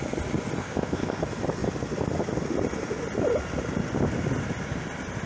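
Wind buffeting the microphone in uneven low gusts over the steady wash of surf breaking on the beach.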